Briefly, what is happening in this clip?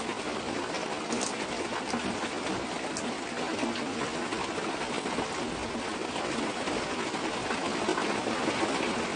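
Steady rain, with water streaming down a clear plastic sheet close by and scattered sharp drop ticks.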